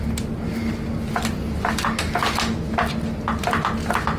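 Knife slicing down through a whole smoked chicken's breast in a foil pan: a run of quick, sharp crackles and clicks starting a little over a second in, over a steady low hum.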